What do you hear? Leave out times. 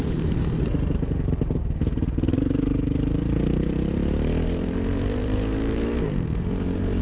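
2005 Suzuki RM-Z 450's single-cylinder four-stroke engine running under load while being ridden, its pitch climbing several times as the throttle is opened and dropping back at each shift or roll-off.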